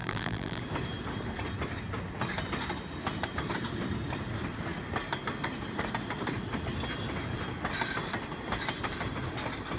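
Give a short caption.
A train of empty logging railway cars rolling steadily past, steel wheels clicking over the rail joints with a continuous rumble and irregular clanks.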